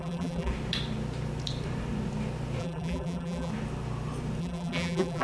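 A small drinking glass set down on a countertop with a sharp knock near the end, after a couple of faint clicks, over a steady low hum.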